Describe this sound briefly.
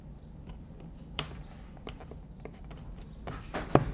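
Steel chisel chopping out a bowtie-key mortise in a walnut slab.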